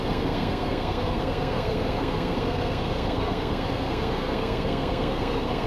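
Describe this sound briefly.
Steady low rumble of motor-vehicle engine noise, unchanging throughout, with a faint hum running through it.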